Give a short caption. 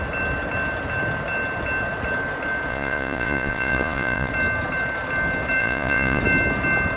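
Railroad crossing warning bell ringing steadily over the diesel engine of a hi-rail truck running on the tracks.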